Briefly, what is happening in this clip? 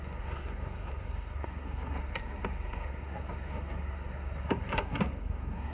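Plastic air filter housing and its clips being refitted by hand over a small car engine.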